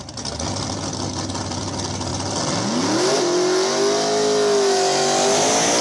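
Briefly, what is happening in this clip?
Drag race car engines running loudly at the line.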